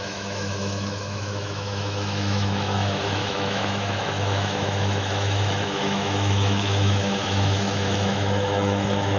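Remote-controlled robotic mower cutting through tall weeds, its motor running with a steady droning hum that wavers slightly as it works through the growth.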